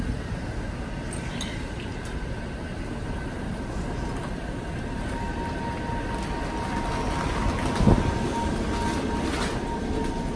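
Power wheelchair driving, with a steady mechanical hum and a thin whine that comes in about halfway through. There is a brief louder swell a little past the middle.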